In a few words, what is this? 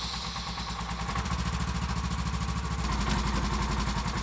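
UTV engine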